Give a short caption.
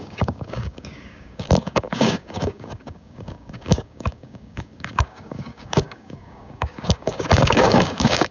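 A string of sharp knocks, taps and scrapes.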